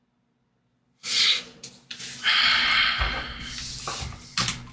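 A man breathing hard into a close microphone in frustration: a sharp intake about a second in, then a long hissing sigh, with a couple of short low thumps.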